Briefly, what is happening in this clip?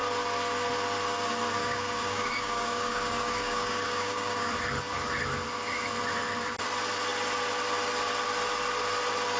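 Milling machine spindle running with a slot drill cutting into a metal conrod blank, giving a steady machine whine.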